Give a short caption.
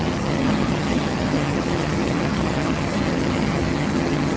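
Steady rush of a stream flowing over rocks. Its level jumps suddenly a few times.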